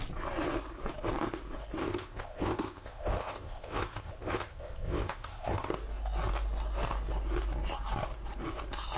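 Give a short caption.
Crushed, blue-tinted ice being bitten and chewed close to the microphone: dense, continuous crunching with no real pause.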